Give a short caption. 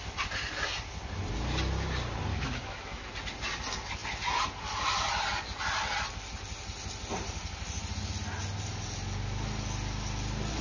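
Small 15-volt DC high-pressure water pump, rated 250 psi / 17 bar, running with a steady low hum.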